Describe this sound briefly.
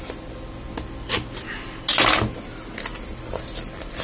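Clear plastic shrink-wrap being torn and peeled off a cardboard phone box.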